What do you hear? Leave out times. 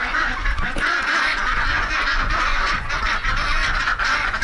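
A flock of ducks and geese calling over one another, a continuous jumble of quacks and honks.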